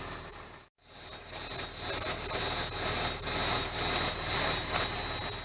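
Insect chorus: a steady, high-pitched buzzing and trilling with a faint pulsing wobble. The sound cuts out for a moment about half a second in and then resumes.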